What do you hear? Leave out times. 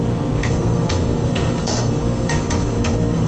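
Computer keyboard being typed on.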